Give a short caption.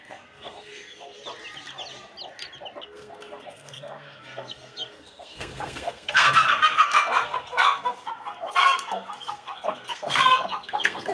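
Newly hatched chicks peeping in the nest while a broody hen clucks.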